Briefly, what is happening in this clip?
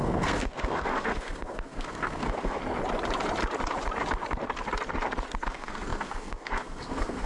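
Downhill mountain bike ridden fast over a dry dirt trail: tyres on dirt, a constant clatter and rattle from the bike over roots and bumps, and wind buffeting the microphone.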